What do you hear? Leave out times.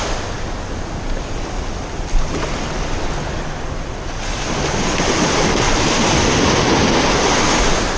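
Small waves breaking and washing up a sandy beach.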